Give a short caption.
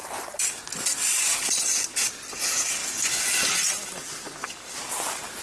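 Heavy folding cot with a stainless-steel square-tube frame being unfolded: the metal frame clicks and clanks as its legs spread out, mixed with rustling of the cot's fabric, in two spells of handling noise.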